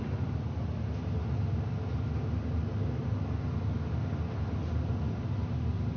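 Steady low rumble of kitchen machinery in a shawarma shop, the running of extractor hoods and grill equipment around a vertical shawarma rotisserie.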